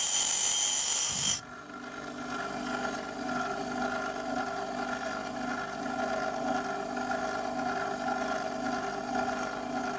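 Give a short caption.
Bench grinder running steadily with a motor hum.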